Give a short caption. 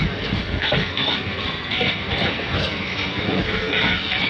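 Passenger train coaches rolling past on a departing train, steel wheels clattering over the rail joints with a steady rumble and irregular clicks and knocks.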